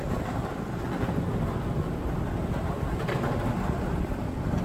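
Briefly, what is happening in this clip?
Skateboard wheels rolling over a concrete parking-garage floor: a steady low rumble.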